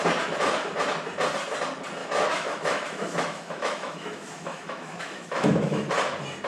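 Workshop clatter: a steady run of knocks and taps, with a short low-pitched tone about five seconds in.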